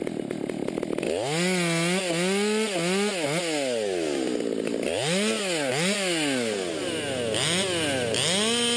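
Stihl MS200T top-handle two-stroke chainsaw cutting through a maple limb, then revved up and down repeatedly from about a second in, blipping between full throttle and low revs.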